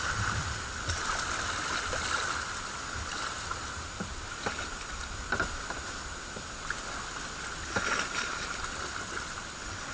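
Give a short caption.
Kayak being paddled on calm river water: faint, continuous splashing and dripping from the paddle blades dipping in stroke after stroke, with a few light knocks scattered through.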